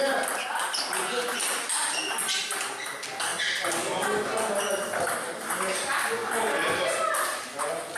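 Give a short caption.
Table tennis ball clicking back and forth between paddles and the table in rallies: runs of sharp, quick clicks with short gaps between points.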